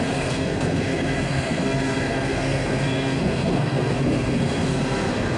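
Empty steel coal cars of a freight train rolling past close by: the steady, loud rolling noise of steel wheels on the rails.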